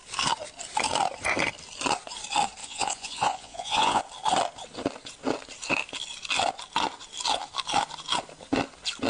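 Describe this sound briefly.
Thin sheets of ice being bitten and chewed, a dense, irregular run of sharp cracks and crunches.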